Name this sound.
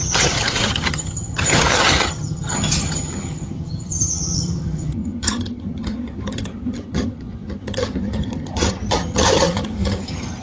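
wire binding combs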